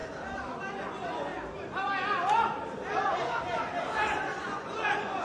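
Several people's voices shouting and calling out over one another, growing louder about one and a half seconds in.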